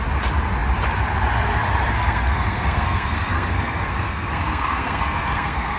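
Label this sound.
traffic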